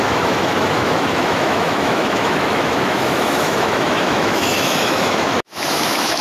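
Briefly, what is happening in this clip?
Fast river water rushing steadily over rocks.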